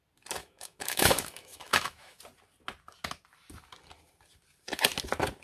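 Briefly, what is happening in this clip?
Clear plastic packaging sleeve of a craft die set crinkling and rustling as it is handled and opened. It comes in irregular crackly bursts.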